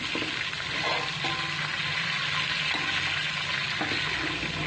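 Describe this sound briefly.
Green chillies, curry leaves, cumin and mustard seeds sizzling in hot oil in an aluminium pot, with a steady hiss. A slotted metal spoon stirs them, knocking against the pot a few times.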